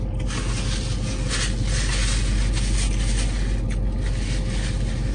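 Paper being handled in the hands, a soft crinkling and rustling, over a steady low hum in the car cabin.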